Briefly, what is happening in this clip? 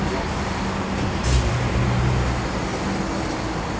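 Comeng electric suburban train approaching and drawing into the platform.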